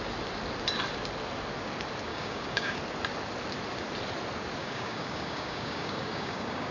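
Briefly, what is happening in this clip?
Kei-chan (marinated chicken) and cabbage sizzling in an iron frying pan: a steady hiss with a few small pops and spits.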